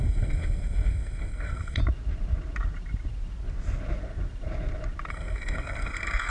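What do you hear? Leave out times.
Low rumble of wind and movement on a helmet camera.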